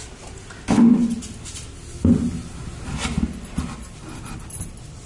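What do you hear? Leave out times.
Handling of a washed blanket in a front-load washing machine drum: soft rustling and small clicks.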